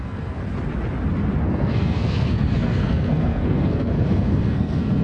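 Volcanic eruption: a lava fountain and flowing lava giving a deep, steady rumble that swells over the first second or so and then holds.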